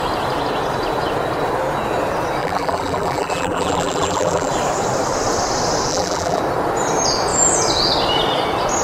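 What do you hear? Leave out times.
A steady even hiss of background noise with birds chirping over it.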